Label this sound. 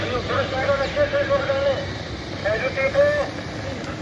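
vehicle engine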